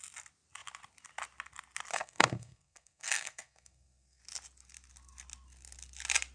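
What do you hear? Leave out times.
Plastic toy cake slices being pulled apart and pressed back together at their velcro pads: a series of short rasping tears, with sharp plastic clicks and knocks.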